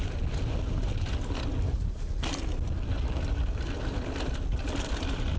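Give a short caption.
Yeti SB75 full-suspension mountain bike riding fast down a dry dirt and gravel trail, heard from a chest-mounted action camera: a steady rumble of wind on the microphone and tyre noise, broken by frequent sharp rattling clicks and knocks as the bike runs over the rough ground.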